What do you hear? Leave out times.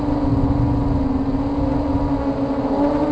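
Walkera Scout X4 quadcopter's motors and propellers humming steadily at one pitch that wavers only slightly, with a loud low rumble of wind on the onboard camera's microphone.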